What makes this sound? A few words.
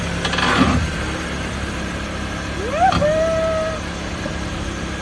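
car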